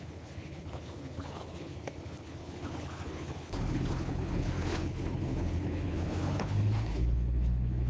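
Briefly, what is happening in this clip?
Outrigger boat's engine running low and steady, with water sounds, while the boat is poled through the shallows.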